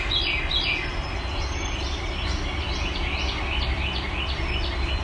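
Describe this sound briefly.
Steady rush of water pouring over a low dam spillway onto rocks.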